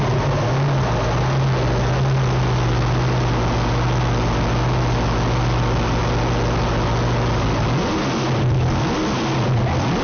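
Supercharged 454 Chevrolet big-block V8 in a ski-race boat running loud through open exhaust pipes. The revs rise and fall at first, hold steady for several seconds, then are blipped up and down again in the last few seconds.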